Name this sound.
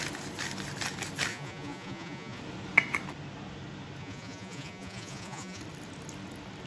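pepper grinder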